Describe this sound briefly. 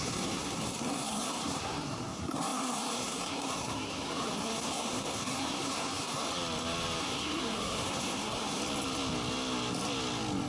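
Dirt bike engines running and revving, the engine note rising and falling again and again as the throttle is worked.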